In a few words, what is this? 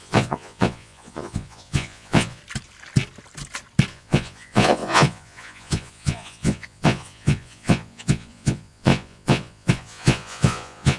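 knocking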